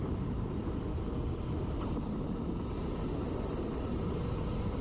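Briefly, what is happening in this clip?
Steady rumble of a vehicle under way, engine, road and wind noise mixed, as picked up by a GoPro riding along with it.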